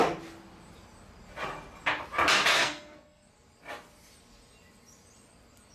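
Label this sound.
metal pipe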